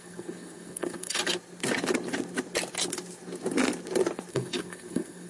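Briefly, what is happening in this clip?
Small parts and tools being handled on a silicone work mat.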